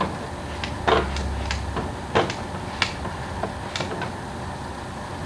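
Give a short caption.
Plastic cat flap clicking and clacking in its frame: about ten sharp, irregular clicks as a cat pushes at it with its head, trying to get through.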